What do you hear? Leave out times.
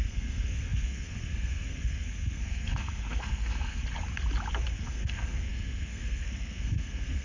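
Low rumble of wind on the microphone, with scattered knocks and water sounds from a kayak and paddle.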